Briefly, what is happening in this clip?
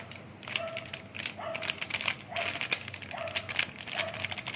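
Crinkling and rustling of a plastic spice packet, with a run of light clicks, as turmeric powder is tipped into a steel mixer-grinder jar.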